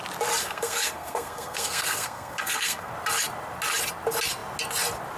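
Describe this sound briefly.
Wooden spoon scraping around the bottom of a hot, oiled cast-iron Dutch oven.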